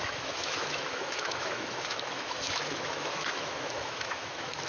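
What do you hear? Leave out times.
Maruti Gypsy 4x4 driving through a shallow rocky river: water splashing and rushing around its wheels over a low engine hum.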